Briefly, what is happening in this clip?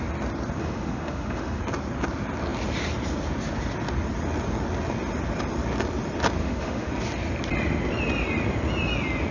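Small handheld butane torch burning with a steady hiss, its flame shrinking heat-shrink tubing over a crimped copper battery-cable lug.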